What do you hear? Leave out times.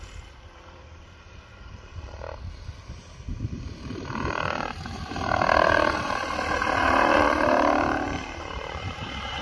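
Radio-controlled model helicopter's engine and rotor running in flight.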